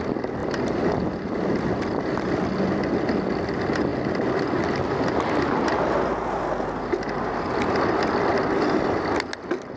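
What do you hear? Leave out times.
Steady rolling rumble and hiss of a bicycle's tyres on asphalt, with scattered small clicks and rattles from bumps in the road.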